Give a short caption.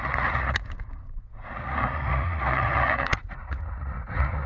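Wind buffeting an action camera's microphone.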